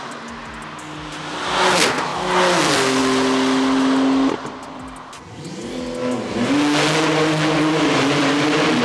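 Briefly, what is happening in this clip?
Tuned Porsche 992 Turbo S twin-turbo flat-six accelerating hard, its note climbing through the revs and dropping at each upshift, with several quick whooshing pass-bys.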